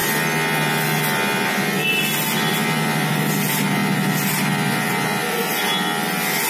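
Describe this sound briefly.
Electric hair clipper buzzing steadily as it trims a customer's hair.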